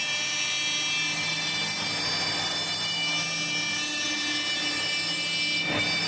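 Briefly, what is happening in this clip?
Laguna CNC router spindle whining steadily as it cuts 1/2-inch plywood.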